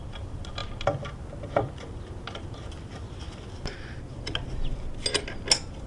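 Bolts being fitted and tightened to fasten a pool pump seal plate onto the motor: scattered small metal clicks and taps, with quicker runs of clicks in the second half.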